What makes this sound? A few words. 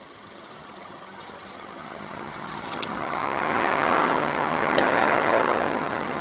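vehicle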